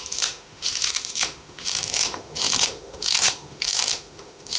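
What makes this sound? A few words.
scissors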